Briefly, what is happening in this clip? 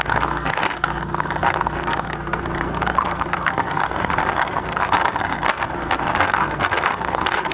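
Lawn tractor engine running steadily while a towed spike aerator rattles and clatters without a break as its tines roll through the turf, rough and bumpy over the ground.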